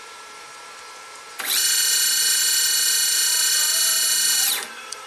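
Stepper motor turning a CNC rotary table at its maximum reliable feed rate: a loud, high-pitched whine of many stacked tones. It sweeps up in pitch about two seconds in, holds steady for about three seconds, then sweeps down and stops. A faint steady hum runs underneath before and after.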